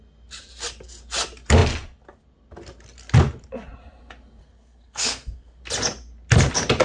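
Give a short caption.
Redcat SixtyFour RC lowrider hopping on its single servo: the front end is flung up and the wheels, chassis and bumper bang back down on the floor. This makes a long series of sharp knocks and clatters in irregular bursts with short pauses between them.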